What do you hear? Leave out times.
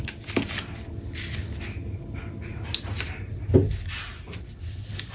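Paper and cardstock being handled and pressed flat on a cutting mat, with light rustles and scattered soft clicks as a bone folder is run along the edge of a taped paper pocket.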